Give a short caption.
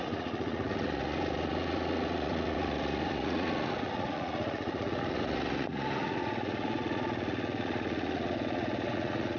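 Yamaha Grizzly ATV engine running steadily, its pitch rising and falling slightly now and then.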